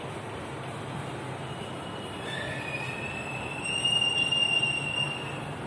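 Chalk squeaking on a blackboard as it is written with: a high squeal that starts about one and a half seconds in, grows louder and steadier, then stops shortly before the end.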